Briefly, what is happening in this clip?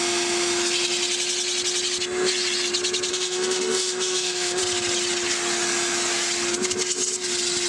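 Shop vacuum running with a steady, even hum while its hose nozzle is worked over car floor carpet.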